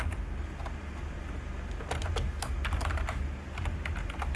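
Typing on a computer keyboard: scattered keystrokes, with a quick run of clicks in the middle.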